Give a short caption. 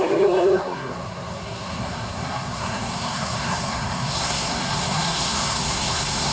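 A narrow-gauge passenger train heard from an open coach window: wheels clickety-clacking over the rail joints and wind rushing past.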